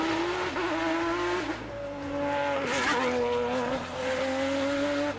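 Ferrari 575 GTC race car's V12 engine at full throttle through tight bends. Its note climbs and drops several times with the gear changes, then eases off near the end.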